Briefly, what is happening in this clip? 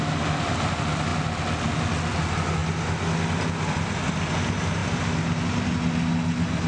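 John Deere farm tractor's engine working under heavy load as it drags a weight-transfer sled down a pulling track, the engine note holding steady and climbing through most of the pull.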